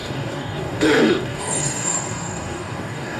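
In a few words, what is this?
traffic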